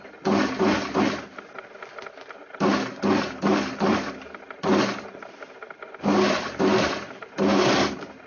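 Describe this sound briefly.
Industrial overedge sewing machine with disc feed wheels whip-stitching the edge of sheepskin suede, run in many short bursts that stop and start.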